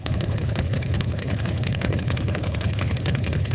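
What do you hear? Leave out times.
Supercharged engine of a dirt drag truck running steadily at the line.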